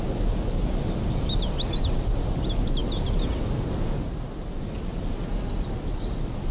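Open-country outdoor ambience: a steady low rumble with short, quick bird chirps in a cluster about one and a half to three seconds in, and a few fainter high chirps near the end.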